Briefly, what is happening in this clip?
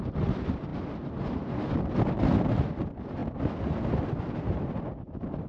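Strong gusty wind buffeting the camera microphone, a deep rumbling roar that swells and eases, broken by a couple of sudden momentary drop-outs.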